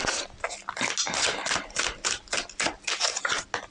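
A deck of large tarot cards being shuffled by hand: a quick, even run of soft card slaps, about five a second, after one low knock at the start.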